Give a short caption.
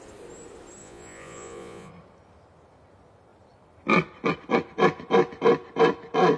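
Red deer stag roaring in the rut.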